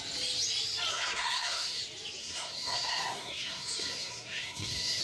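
Many caged birds chirping and calling at once, a dense chatter of high calls, with a lower, drawn-out call standing out about a half to two and a half seconds in.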